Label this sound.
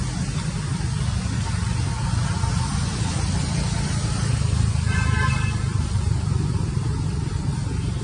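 vehicle engine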